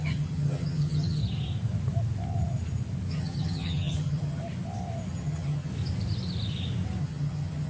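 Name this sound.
bird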